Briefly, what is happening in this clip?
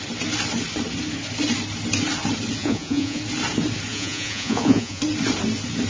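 Potato and taro pieces sizzling as they fry in oil with cumin seeds in a wok. A metal spatula scrapes and knocks against the pan at irregular moments as the pieces are stirred.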